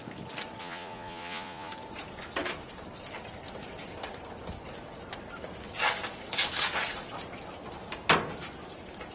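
Wood fire crackling and popping inside a gas cooker converted into a wood stove, with flames venting through the burner holes: irregular sharp snaps, a quick run of them about six seconds in. One louder knock comes just after eight seconds.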